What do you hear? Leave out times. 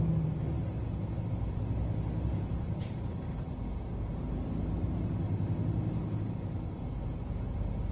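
Semi truck's diesel engine and road noise heard inside the cab.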